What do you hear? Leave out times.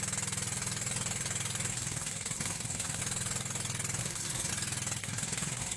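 Outrigger fishing boat's engine running steadily under way, a constant low chugging with a steady hiss of noise over it.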